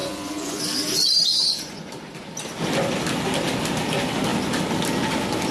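A 10 hp flour-mill (chakki) electric motor switched on at its starter, humming as it comes up to speed. From about two and a half seconds in, the motor and its belt-driven mill run steadily with a rattling mechanical noise.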